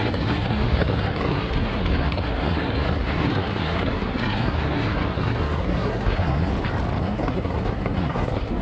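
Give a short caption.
Wind rushing over the microphone of a camera on a moving motorcycle, mixed with the bike's engine and road noise.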